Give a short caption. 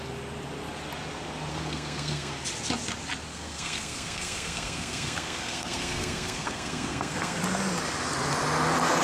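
Audi A1 1.4 TFSI hatchback's four-cylinder turbo petrol engine revving hard and easing off again and again as the car is thrown through tight turns.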